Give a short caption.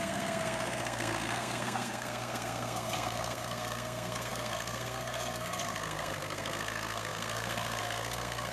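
VST Mitsubishi 27 hp compact tractor's diesel engine running steadily.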